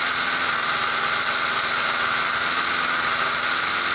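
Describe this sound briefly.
Small 3D-printed belt sander driven by a 24 V DC 775 motor running steadily with a high whine, a 120-grit sanding belt sanding a block of wood pressed against it.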